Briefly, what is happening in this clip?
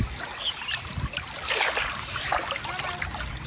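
Water lapping and rushing along the side of a moving canoe.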